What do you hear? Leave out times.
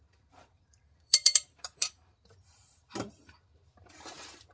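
Spoons and a plate clattering and scraping against a stainless steel cooking pot and dishes, in scattered sharp knocks, as food is scraped into the pot and served.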